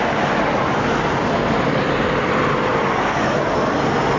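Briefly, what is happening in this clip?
A train running through the station.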